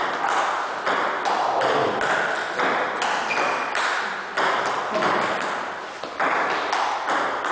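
Table tennis rally: the ball clicking off bats and the table two or three times a second, each hit ringing on in the echoing hall.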